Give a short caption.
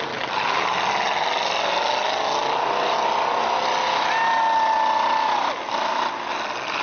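Demolition derby cars' engines revving hard and racing, pitches rising and falling as the cars drive around and ram each other. Several heavy knocks of collisions come through over the engine noise.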